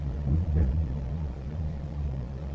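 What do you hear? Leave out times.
GO Transit commuter train running along the track: a steady low rumble and hum, with a few heavier low thumps scattered through it.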